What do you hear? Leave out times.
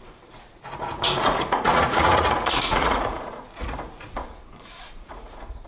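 Close handling and movement noises.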